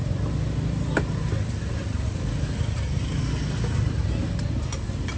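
Steady low rumble of motorbike and other vehicle traffic, with a few faint clicks.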